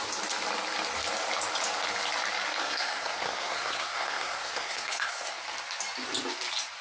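Peeled, soaked field beans (pithiki pappu) deep-frying in hot oil in a kadai, sizzling with a dense, steady crackle from the bubbling oil. A single sharp knock near the end.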